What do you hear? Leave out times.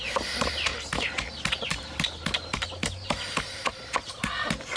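Chopping, most likely a knife or cleaver on a cutting board.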